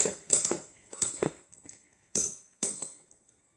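A metal spoon scraping and clinking in a bowl of radish bibimbap as it is scooped: a series of short, irregular clinks and scrapes with a quiet gap near the end.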